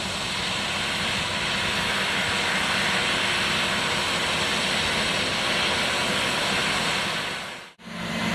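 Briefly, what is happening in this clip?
Heavy diesel farm machinery running steadily, an engine hum over the broad noise of the machine working.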